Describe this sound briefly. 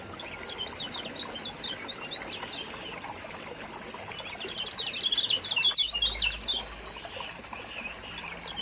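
Kecial kuning, the yellow white-eye of Lombok, chattering busily.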